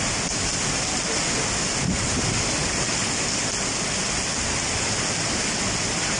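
Heavy tropical downpour: a steady hiss of rain falling on wet paving, with a brief low thump about two seconds in.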